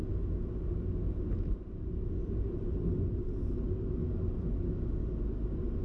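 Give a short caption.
Car being driven on a country road, heard from inside the cabin: a steady low rumble of engine and tyres, with a few brief dips in level.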